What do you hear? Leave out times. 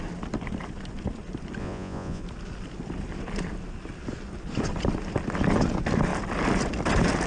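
Wind buffeting the microphone with a mountain bike's tyres rolling over a rough gravel trail, and irregular knocks and rattles from the bike over bumps.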